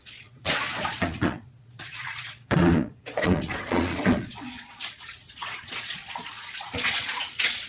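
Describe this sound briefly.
Water from plastic buckets splashing and sloshing onto a tiled bathroom floor during cleaning, in irregular bursts with short pauses.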